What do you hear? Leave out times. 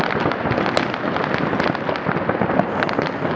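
Many fireworks going off at once: a steady din of crackling with frequent sharp bangs standing out.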